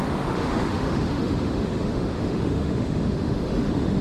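Ocean surf breaking and washing up a sandy beach, a steady rushing wash, with wind rumbling on the microphone.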